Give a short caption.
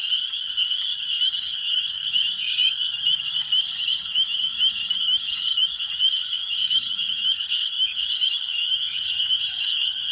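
Dense chorus of spring peepers, a constant wall of high peeping notes, close enough to be almost deafening.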